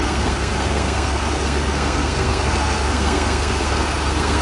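Mahindra Arjun Novo 605 4WD tractor engine running steadily, driving a paddy thresher through its PTO shaft while paddy is fed in; the tractor and the spinning threshing drum make one steady drone with a deep hum.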